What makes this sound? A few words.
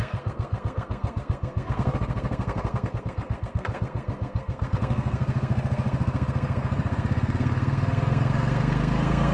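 motorcycle engine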